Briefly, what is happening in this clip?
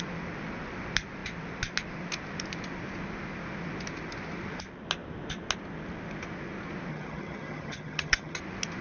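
A long click-type torque wrench tightening cylinder head bolts to 110 foot-pounds: sharp metallic clicks, some single and some in quick clusters, scattered all through, over a steady hum.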